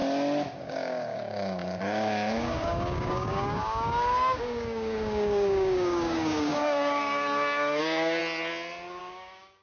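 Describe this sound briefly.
Race car engines at full throttle, revving up through the gears and dropping between shifts and lifts as several cars pass in turn, with sudden changes where passes are cut together.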